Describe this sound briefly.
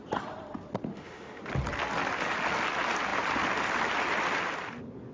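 Tennis rally on a clay court.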